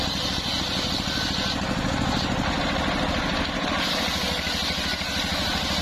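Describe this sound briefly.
Engine-driven circular saw: a stationary diesel engine runs steadily while its belt-driven blade rips waru (sea hibiscus) wood in repeated passes.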